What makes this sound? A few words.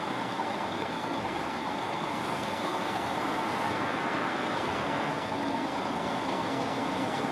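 vehicle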